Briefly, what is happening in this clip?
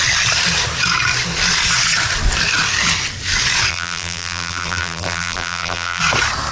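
Trowels scraping over fresh concrete in repeated strokes, with a steady low hum underneath.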